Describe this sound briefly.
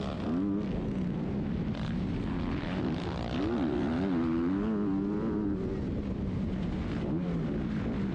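Motocross dirt bike engine heard from the rider's onboard camera, revving up and falling back again and again over the track, with a rushing noise of wind over the engine.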